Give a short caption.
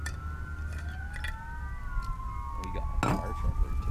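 Several emergency-vehicle sirens wailing at once, each slowly rising and falling in pitch and overlapping one another, over a steady low rumble.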